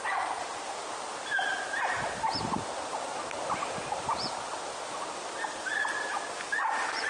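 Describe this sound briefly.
A pack of hunting dogs, out of sight in thick brush, yelping and giving tongue on a rabbit's scent.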